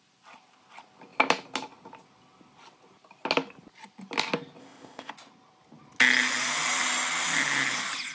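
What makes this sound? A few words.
power tool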